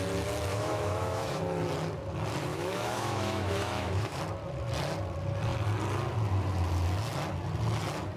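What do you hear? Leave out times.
Several demolition derby cars' engines revving hard and falling back again and again as they shove and ram one another, with scattered short crunching hits.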